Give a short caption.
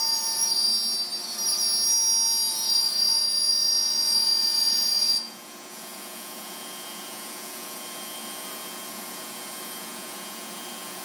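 ShopBot CNC router spindle whining steadily as it cuts 3/4-inch MDF.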